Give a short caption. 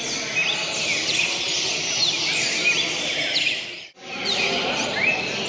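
Many caged songbirds singing at once: a dense, unbroken chorus of quick high chirps and down-slurred notes over a low background murmur.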